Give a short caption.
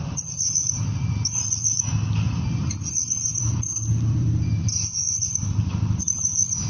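Blue-crowned hanging parrot (srindit) giving sharp, shrill, very high-pitched calls.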